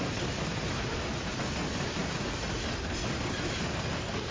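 Loaded coal hopper cars of a CSX freight train rolling past: a steady, loud, deep rumble of steel wheels on rail.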